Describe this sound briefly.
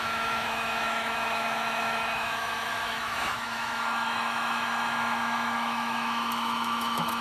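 Hot-air heat gun running steadily, a motor hum over a blowing hiss, shrinking a ring cut from a plastic bottle onto a shock absorber's metal spring-cover tube.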